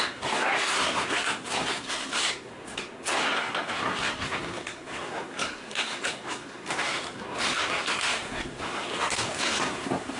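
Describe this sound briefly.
Silver reflective fabric of a light tent rustling and crinkling as it is pulled, smoothed and tucked over the tent's frame, with scattered light taps and knocks.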